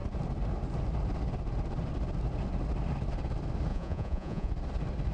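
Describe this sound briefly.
Steady loud noise inside a moving car in a thunderstorm: low wind and road rumble with rain hitting the windshield and roof in a dense crackle.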